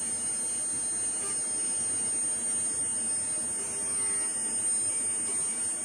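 CNC milling machine spindle running with a steady high-pitched whine while a small, long-reach end mill cuts a thin part of hard tool steel held in a collet chuck.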